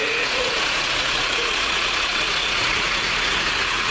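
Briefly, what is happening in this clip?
Intercity bus diesel engine idling steadily, running again after repair work had kept it from starting.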